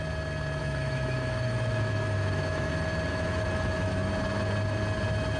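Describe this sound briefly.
Steady engine drone whose low pitch falls slowly, under a constant high electrical whine.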